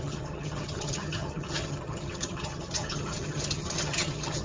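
Kitchen work with hot water: faint liquid dripping and light patter, with scattered small clicks of handling, over a steady low hum.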